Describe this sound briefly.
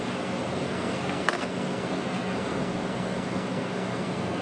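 Steady machine hum of running kitchen equipment, a low drone under an even hiss.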